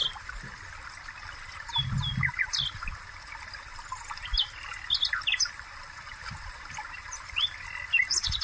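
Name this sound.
bird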